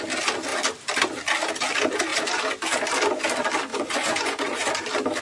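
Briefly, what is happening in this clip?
Metal spoon stirring sugar into juice in a metal pot.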